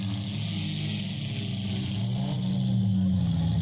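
Demolition derby cars' engines running and revving in the arena, their pitch rising and falling, a little louder in the second half.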